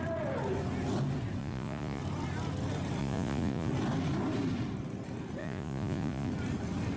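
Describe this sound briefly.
Two drag race cars' engines running loud at the starting line.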